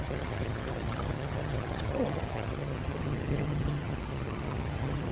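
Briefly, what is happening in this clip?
Shallow river rapids rushing steadily around the wading angler's legs, with uneven low rumbling underneath.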